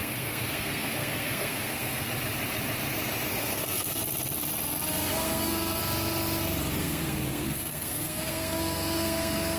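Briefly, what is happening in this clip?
Diesel engine of a heavy prime mover truck hauling a low-loader trailer, running loudly and steadily.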